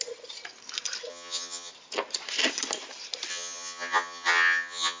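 Small metal parts clinking and clattering as they are handled: irregular sharp clicks with a few short, light metallic rings.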